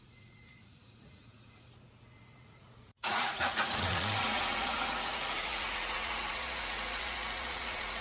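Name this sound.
car engine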